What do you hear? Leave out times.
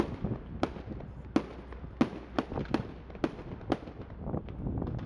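Fireworks display.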